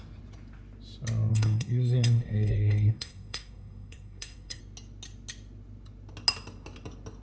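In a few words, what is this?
spoon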